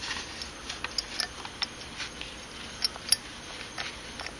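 Small irregular metal clicks and ticks as fingers thread a bolt into a chrome air-intake backing plate and handle the hardware, with a sharper click about three seconds in.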